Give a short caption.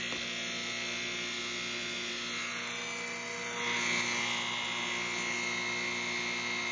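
Cordless stick vacuum running over carpet: a steady motor whine with several tones that steps in pitch a few times as the powered floor head is pushed along.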